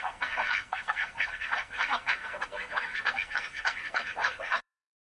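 Duck quacking in a quick run of short calls, about five or six a second, for roughly five seconds.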